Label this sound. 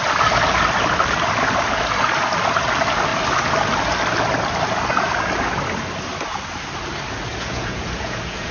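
waterfall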